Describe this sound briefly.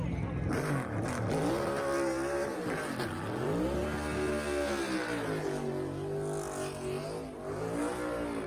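NASCAR Cup car's V8 engine revved up and down again and again during a burnout, with the rear tires spinning on the track.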